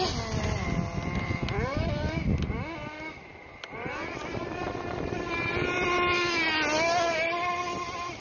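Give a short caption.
Radio-controlled drift car's motor whining, its pitch swinging up and down again and again as the throttle is worked through slides.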